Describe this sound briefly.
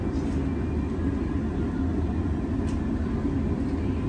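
Steady low roar of shop and street background noise, with a few faint light clicks.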